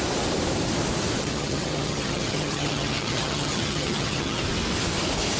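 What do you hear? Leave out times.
Ocean surf.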